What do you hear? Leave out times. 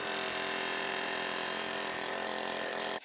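Pneumatic air hammer knocking the worn leaf spring shackle bushing out of a Jeep Cherokee XJ's rear spring eye.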